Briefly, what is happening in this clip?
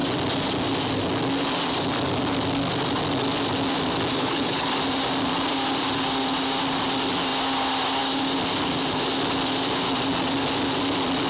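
Harsh noise wall: a loud, dense mass of distorted static that holds steady without pauses, changes or rhythm.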